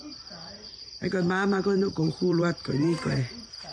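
Crickets trilling in a steady high chirr throughout. A person's voice talks over them from about a second in until near the end, and the voice is the loudest sound.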